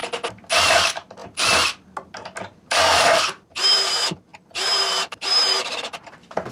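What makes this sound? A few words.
drill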